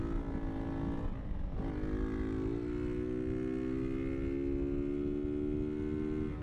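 Single-cylinder engine of a Honda CG 160 motorcycle being ridden through a loud, modified Toruna exhaust. The pitch dips about one and a half seconds in, then climbs steadily under acceleration for several seconds before dropping near the end as the throttle is eased or a gear changed.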